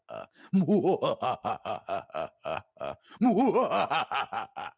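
A man laughing hard into a close microphone: quick repeated voiced bursts, with the loudest runs about half a second in and again near three and a half seconds in.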